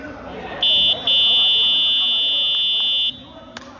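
Basketball game buzzer sounding in a sports hall: a short blast, a brief break, then one long steady blast of about two seconds that cuts off sharply.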